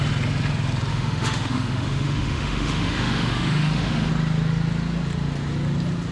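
A motor engine running steadily at low revs, a low hum with slowly shifting pitch, with one sharp click about one and a half seconds in.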